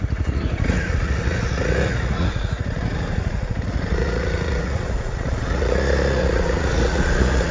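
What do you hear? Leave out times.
Honda CRF300L's single-cylinder four-stroke engine running under changing throttle while riding off-road, its pitch rising and falling.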